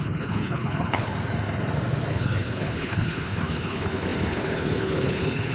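A motor vehicle engine running steadily, a low even rumble throughout, with a single short click about half a second in.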